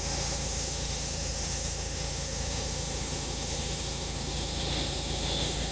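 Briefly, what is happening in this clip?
Wilks USA TX625 petrol pressure washer running steadily: its 7 hp four-stroke engine under load beneath the hiss of the turbo nozzle's jet blasting onto concrete paving.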